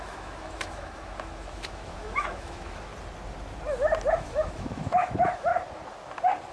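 A dog barking: one bark about two seconds in, then a quick run of barks from about three and a half seconds in, the last near the end.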